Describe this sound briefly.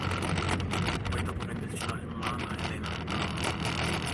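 Car cabin noise while driving.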